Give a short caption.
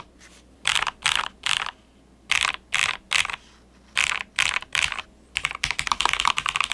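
Typing on a Hexgears Immersion A3 low-profile mechanical keyboard with Kailh switches. It starts as quieter steady typing on the silent linear switches.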